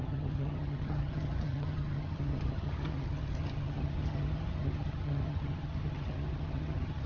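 Steady low rumble with a low hum of two steady tones that fades out about one and a half seconds in.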